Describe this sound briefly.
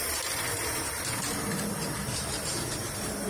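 Model steam locomotive running on a layout's track: a steady motor and wheel rumble with scattered clicks of wheels over the rail joints.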